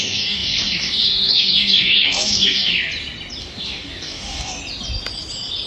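Small birds chirping and singing: a busy run of quick, high notes that slide downward, thickest about one to two seconds in.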